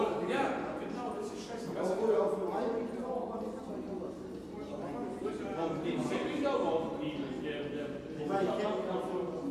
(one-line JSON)
{"title": "Wuppertal-Ronsdorf, Deutschland - Rail Station", "date": "2012-07-26 18:15:00", "description": "»Rail Station« am Bahnhof Wuppertal-Ronsdorf", "latitude": "51.23", "longitude": "7.22", "altitude": "298", "timezone": "Europe/Berlin"}